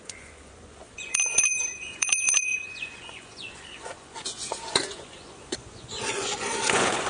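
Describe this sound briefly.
Food preparation: a run of sharp knocks of a knife on a wooden chopping board.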